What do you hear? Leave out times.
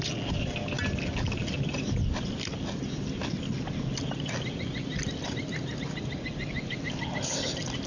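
Close-up chewing and biting of a mouthful of Khmer crepe (banh chheo) with fresh greens.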